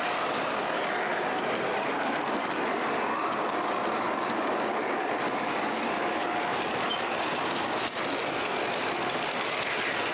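MTH model subway train running along its track: a steady whir of its electric motors and wheels, with many small clicks.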